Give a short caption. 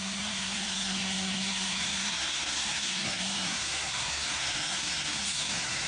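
Dump truck's diesel engine running steadily while the hydraulic hoist tips the box and the load of dirt slides out through the tailgate with a hiss.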